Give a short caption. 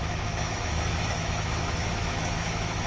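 1978 Dodge Ramcharger engine idling steadily on the choke's fast idle, running smoothly on its freshly rebuilt Carter two-barrel carburetor.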